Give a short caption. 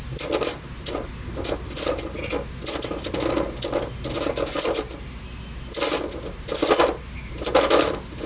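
Two hobby micro servos whirring in many short, irregular bursts as a joystick swings a 3D-printed dunking arm back and forth.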